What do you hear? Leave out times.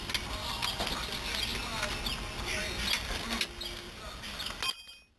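Steel wrenches clinking and clicking against a brake caliper's bolts as they are tightened by hand, with a few sharp metallic clicks, and insects chirping in the background.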